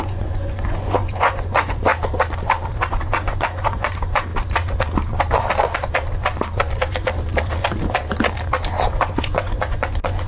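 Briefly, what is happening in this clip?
Close-miked wet chewing and mouth smacking on a mouthful of enoki mushrooms in chili oil.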